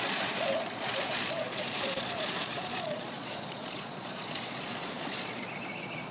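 A burst of rustling and crackling at the start, then a faint voice babbling for a couple of seconds before it fades to quiet outdoor hiss.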